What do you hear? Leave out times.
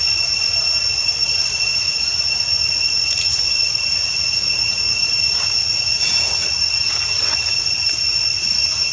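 Insects droning with a steady, high, unbroken tone, over a low rumble.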